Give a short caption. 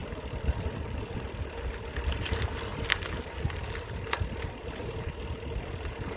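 A small vehicle running steadily as it rolls along, with a constant hum, a low rumble and scattered rattles and clicks.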